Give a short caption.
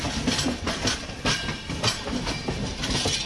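Steel train wheels on a bogie rolling along the rail close up: a steady heavy rumble with frequent irregular clicks and knocks from the wheels passing over the track.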